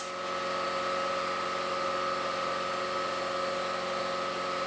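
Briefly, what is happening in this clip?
Gravity-feed spray gun hissing steadily as it sprays paint onto car body panels, surging briefly a few times.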